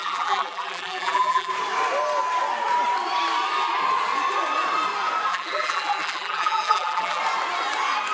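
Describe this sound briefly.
Spectators at a boxing bout cheering and yelling, many high-pitched voices shouting over one another without a break.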